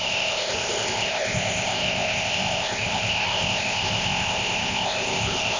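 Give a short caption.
Gasoline chainsaw running under load, its engine note rising and falling as the chain cuts through a coconut palm log.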